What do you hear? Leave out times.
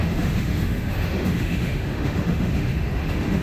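Empty steel coal hopper cars of a freight train rolling past close by, their wheels clattering over the rail joints in a steady rhythm.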